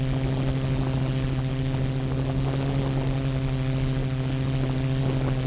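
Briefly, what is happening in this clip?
A multirotor drone's electric motors and propellers, heard through the mic on its own camera: a loud, steady, pitched buzz.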